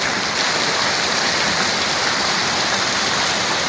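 Steady rain falling, mixed with the rush of muddy runoff water flowing down the street.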